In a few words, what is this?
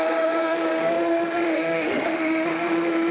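outboard motor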